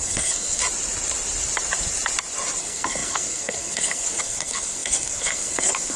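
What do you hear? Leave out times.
Food sizzling in a frying pan on a wood-burning stove, with a utensil stirring, tapping and scraping against the pan.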